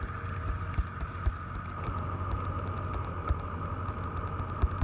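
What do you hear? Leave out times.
Prescribed fire burning through pine-flatwoods undergrowth: sharp pops and cracks over a steady drone.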